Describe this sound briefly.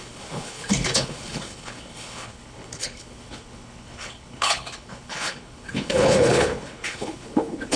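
Steel clutch plates and clutch drums from a Ford 6R80 automatic transmission clinking and clattering against each other and the workbench as they are handled and set down, in a few short clusters with quiet stretches between.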